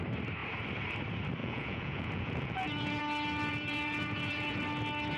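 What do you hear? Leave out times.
Passenger train's locomotive horn heard from inside a moving coach over loud wheel-on-rail running noise.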